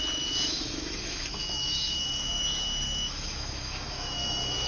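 Small MP3 player speaker playing a bird-call lure: a high, steady whistle held about a second and a half, three times with short gaps. The player's battery is running low.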